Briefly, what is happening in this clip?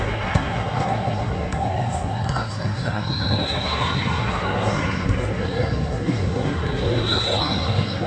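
Basketball game sounds on a hardwood gym floor: the ball bouncing as players dribble and pass, sneakers squeaking in short high bursts several times, and indistinct voices from players and spectators, all echoing in a large hall.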